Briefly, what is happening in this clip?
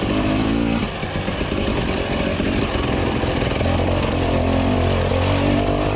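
Husqvarna TE300i two-stroke single-cylinder enduro engine being ridden, its revs rising and falling constantly with the throttle, over wind rush on the microphone. The engine is running smoothly with its idle freshly adjusted.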